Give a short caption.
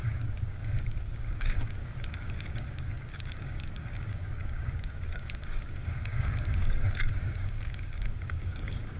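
Wind rumbling on a helmet-mounted action camera's microphone, with scattered sharp scrapes and clicks of skis and poles on crusty, icy snow.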